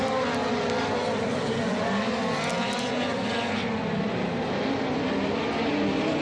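A pack of speedcars racing around a dirt oval, several engines running hard at once with their notes rising and falling as the cars go through the turns and down the straights.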